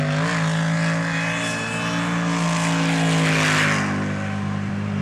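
Supercharged V8 engine of a jetsprint boat running hard; its revs dip and pick up again near the start, then hold steady. A rush of hiss swells briefly about three and a half seconds in.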